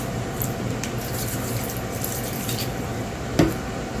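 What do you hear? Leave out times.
Ponzu sauce dribbling from a bottle onto a noodle salad in a stainless steel bowl.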